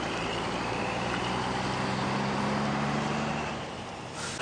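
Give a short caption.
Heavy diesel trucks, one a Mack tractor pulling a waste trailer, running and driving past with a drone of engine and tyre noise.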